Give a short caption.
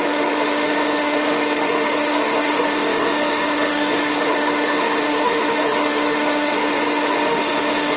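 SawStop 1.75 hp cabinet table saw running steadily at speed.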